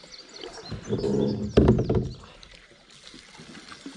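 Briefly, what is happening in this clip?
Water sloshing and trickling against a kayak's hull.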